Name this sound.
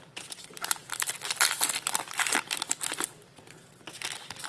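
card pack wrapper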